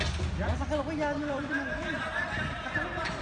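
Men's voices calling out across an indoor soccer arena, with a sharp thump of a ball being kicked near the end.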